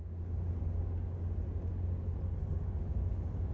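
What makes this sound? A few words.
rumble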